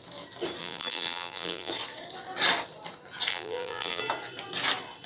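Stainless steel slotted turner stirring and scraping thick tomato chutney around a steel kadai, giving irregular metal-on-metal scrapes and clinks against the pan. The loudest scrape comes about half a second in.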